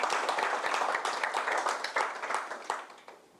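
Audience applauding, the clapping thinning out and stopping about three seconds in.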